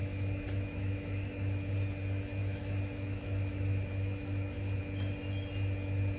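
A steady low machine hum that throbs evenly about two to three times a second, with fainter steady higher tones above it.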